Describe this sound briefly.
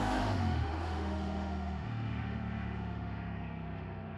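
2001 Suzuki VZ800 Marauder's 805 cc V-twin engine on a motorcycle riding past.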